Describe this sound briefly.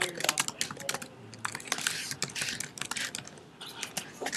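A run of quick, irregular light clicks and taps, close to the microphone.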